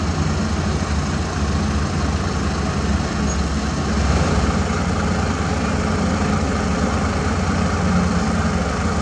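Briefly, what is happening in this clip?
Diesel engine of an Isuzu Giga FVZ self-loader truck running steadily, powering the hydraulic jack legs as they lift the truck's front wheels off the ground.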